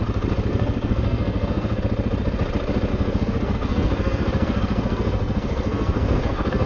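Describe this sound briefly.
Off-road vehicle engine running steadily at low revs on a rough downhill trail, with occasional knocks and rattles from the machine over the ground.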